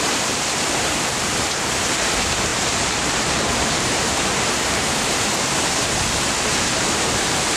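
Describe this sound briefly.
Torrential rain pouring down in a thunderstorm downpour of about 3–4 inches an hour, a dense, steady hiss with no letup.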